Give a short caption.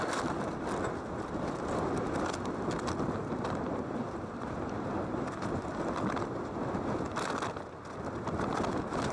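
Ambient noise of a live college game: a steady murmur from the crowd and the players, broken by scattered sharp knocks from the play.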